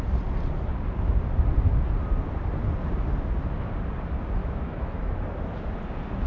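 Wind buffeting the microphone: a steady, uneven low rumble with no distinct events.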